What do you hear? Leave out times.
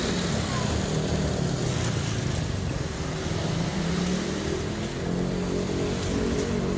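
Small motorcycle and car engines in close street traffic, with an engine's pitch rising and falling several times as riders speed up and slow down.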